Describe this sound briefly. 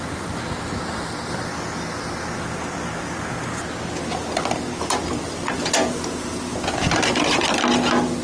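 A steady low hum.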